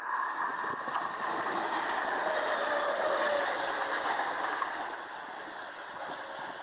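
Electric multiple-unit passenger train passing close by at speed: a rush of wheels on rail that builds quickly, peaks midway and then fades as it runs off, with a faint whine falling slightly in pitch as it goes by.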